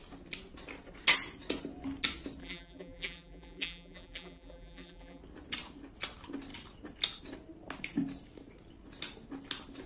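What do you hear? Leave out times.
Close-miked eating.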